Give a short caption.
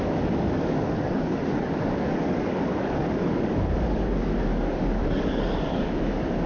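Ocean surf breaking and washing steadily.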